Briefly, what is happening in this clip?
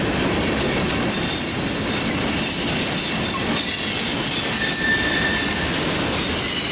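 Freight cars of a manifest freight train rolling past with a steady rumble of steel wheels on rail, broken a few times by brief high-pitched wheel squeals.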